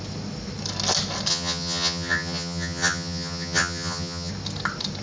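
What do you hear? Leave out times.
Maltese puppy eating dry kibble: irregular small crunches and clicks as it picks pieces from a plastic bowl and off the floor and chews them.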